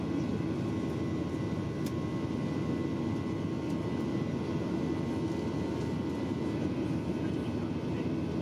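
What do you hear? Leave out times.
Boeing 737-800's CFM56-7B turbofan engines at takeoff thrust, heard from inside the cabin at a window seat over the wing.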